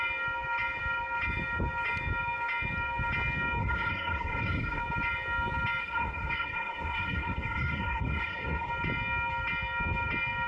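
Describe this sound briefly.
Level crossing warning bell ringing steadily as KiwiRail DXC and DXB diesel locomotives approach.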